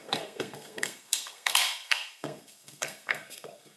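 Irregular clicks and knocks as a metal locking face clamp and a plastic Kreg HD pocket-hole jig are handled and adjusted against a 2x4.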